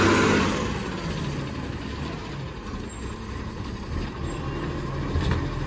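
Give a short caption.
Iveco Acco side-loader garbage truck's diesel engine running while its automated arm tips a bin.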